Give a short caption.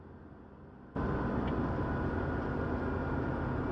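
Semi truck's diesel engine running steadily, heard from inside the cab.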